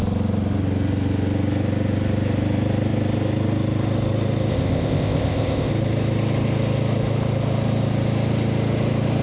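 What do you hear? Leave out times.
Honda CB500X's parallel-twin engine running steadily as the bike is ridden, its note stepping to a new pitch a few times.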